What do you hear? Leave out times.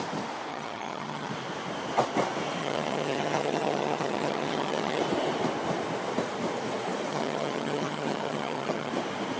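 Electric suburban trains passing through a station.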